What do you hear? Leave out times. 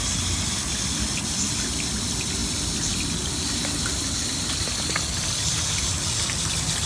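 Water from a garden hose trickling and pouring through small channels dug in clay soil, over a steady low rumble.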